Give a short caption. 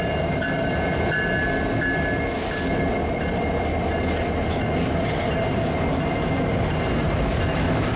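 Double-stack container cars of an intermodal freight train rolling past close by: a steady, loud rumble of steel wheels on rail.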